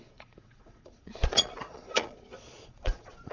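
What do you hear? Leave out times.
Scattered metallic clicks and clunks of parts being handled on the UAZ 469.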